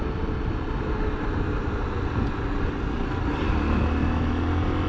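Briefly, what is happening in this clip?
Honda XRE300 motorcycle's single-cylinder four-stroke engine running under load as the bike accelerates to highway speed.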